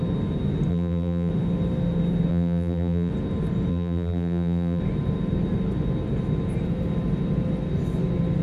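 Cabin noise of an Airbus A320neo taxiing, heard from a window seat beside the engine: a steady hum with a low drone that swells and fades gently, and a thin steady whine above it.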